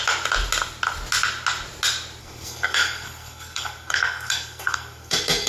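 Spatula scraping and tapping pumpkin puree out of a plastic measuring cup into a slow-cooker crock: a run of irregular clicks and taps, some of them with a short ring.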